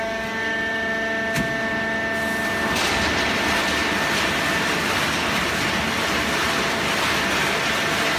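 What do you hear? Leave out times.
Fully automatic horizontal hydraulic cardboard baler running: a steady machine hum with several whining tones.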